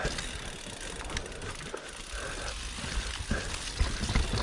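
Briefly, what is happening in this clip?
Mountain bike being ridden along a rough forest trail: a steady rushing noise of tyres on dirt with frequent knocks, clicks and rattles from the bike over the ground.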